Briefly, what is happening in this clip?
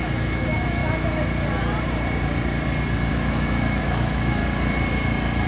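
A small engine running steadily with a low hum, with people's voices over it.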